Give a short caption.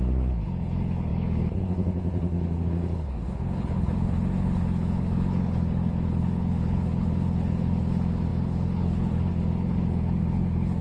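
Yamaha R6 sport bike's inline-four engine, heard close up from the bike.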